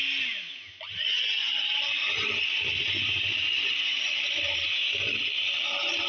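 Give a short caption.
Electric hand mixer running, its beaters whisking yogurt in a bowl, with a steady motor whine and irregular low knocks.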